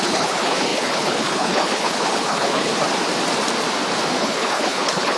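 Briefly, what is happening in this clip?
The Virgin River rushing steadily over rocks: an even, unbroken wash of water noise.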